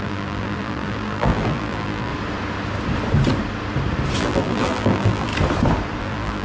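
Hands handling and shifting a cardboard shipping box on the floor: a single knock about one and a half seconds in, then rustling and several sharp knocks and scrapes of cardboard in the second half, over a steady low hiss.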